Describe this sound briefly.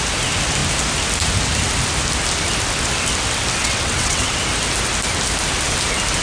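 Steady rain falling.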